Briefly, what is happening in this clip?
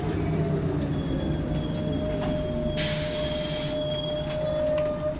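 A Scania L94UB single-decker bus heard from inside the saloon.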